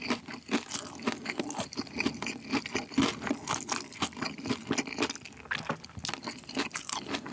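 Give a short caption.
Close-miked eating of a crispy hash brown waffle with bacon and cheese.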